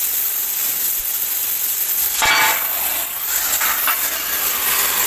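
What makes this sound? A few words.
welding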